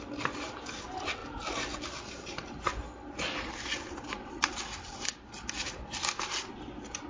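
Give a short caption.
Scissors cutting a sheet of creased paper into a circle: a string of irregular snips with the paper rustling and crinkling as it is handled and turned.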